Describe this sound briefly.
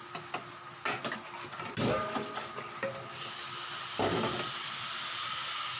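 A knife cutting through pork and knocking on a plastic cutting board in a stainless steel sink, a quick string of clicks and knocks.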